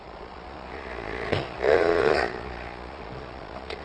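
A woman's audible breath out, a short huff of annoyance, swelling about two seconds in, with a faint click just before it, over a low steady room hum.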